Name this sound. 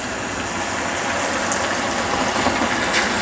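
train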